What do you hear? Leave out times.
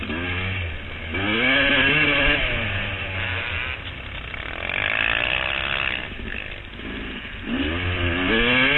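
Motocross bike engine heard through a helmet-mounted camera, revving up and down repeatedly as the rider accelerates and backs off through the track's bends.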